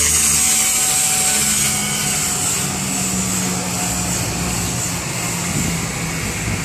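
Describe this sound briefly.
Blade 130X electric micro RC helicopter flying.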